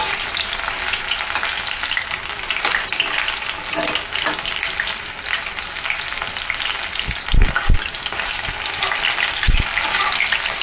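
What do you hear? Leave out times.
Batter-coated pumpkin pakoras deep-frying in hot oil in an iron kadhai: a steady sizzle throughout.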